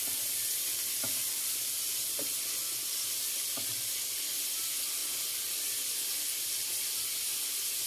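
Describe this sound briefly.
Yardlong beans and pork sizzling steadily in oil in a wok, a constant frying hiss.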